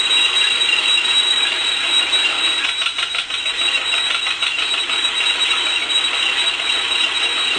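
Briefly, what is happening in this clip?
1947 John Deere D's two-cylinder engine, converted to run on LP gas, popping steadily under load while belted to a threshing machine, mixed with the thresher's continuous clatter.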